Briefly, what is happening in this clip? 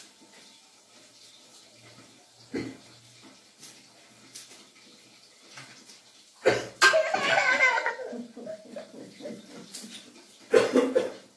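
A toddler laughing and babbling, with an adult laughing along.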